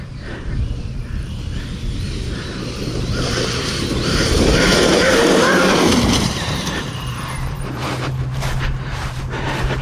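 Traxxas Maxx V2 RC monster truck with a Castle 1520 1650kv brushless motor on 6S running through grass. Its wavering motor whine and tyre noise swell to a peak about five and a half seconds in, then fade, over a low steady hum.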